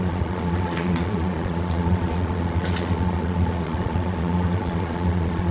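Scattered light clicks and taps of a baby walker's plastic tray toys being handled, over a steady low hum.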